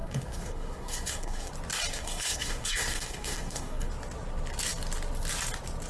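Foil trading-card packs being torn open and crinkled by hand. There are several sharp rips, the loudest a little past one and a half seconds in and again near the end, with softer rustling of wrappers and cards between them.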